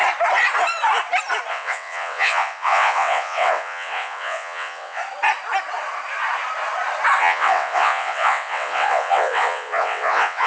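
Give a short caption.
A pack of boar-hunting dogs barking and yelping together without a break, many voices overlapping.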